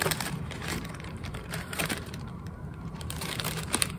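Plastic zip-top bag crinkling and rustling faintly as it is handled and pulled open, with scattered small clicks.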